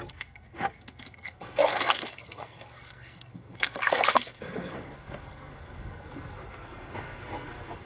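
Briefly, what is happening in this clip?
Knife taps and scrapes as a small trevally is filleted on a plastic cutting board.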